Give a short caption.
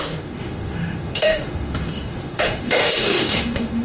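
Steel spoon and small steel bowl clinking against each other and the rim of a metal kadai as mustard oil is spooned into the pan: a handful of sharp metal clinks.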